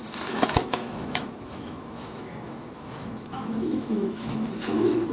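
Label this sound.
pigeon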